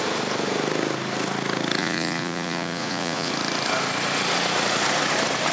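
Street traffic with a small motorcycle engine running close by, its steady engine note clearest over the first few seconds, over a constant traffic hiss.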